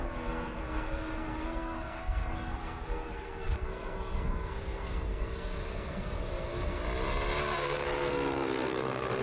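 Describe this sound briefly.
OS 52 four-stroke glow engine running on a radio-controlled model airplane in flight, a steady engine drone whose pitch rises and falls as the plane passes.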